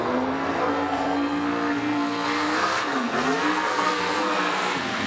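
Unlimited-class mud bog buggy's engine running hard at high revs as it drives through the mud pit. The revs dip sharply about three seconds in, then climb again.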